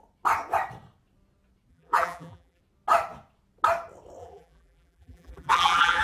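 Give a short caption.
A dog growling in a harsh noisy burst.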